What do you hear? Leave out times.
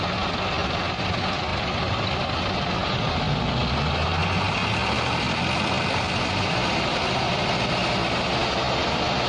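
Several tractor diesel engines (Massey Ferguson and Belarus) running together under heavy load as they tow a combine harvester stuck in mud on a chain.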